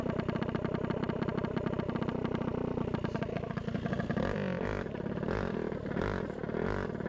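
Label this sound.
mini bike engine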